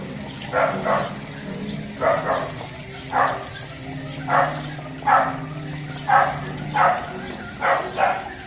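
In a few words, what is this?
dog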